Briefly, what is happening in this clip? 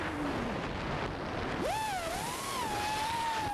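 The brushless motors of an FPV quadcopter (Cobra 2204 2300KV, 5-inch props) whine over propeller and wind rush, the pitch rising and falling with the throttle.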